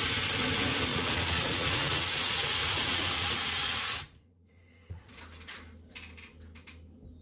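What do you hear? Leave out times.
Cordless drill spinning a 65 mm hole saw through a plasterboard ceiling, cutting a hole for a recessed downlight.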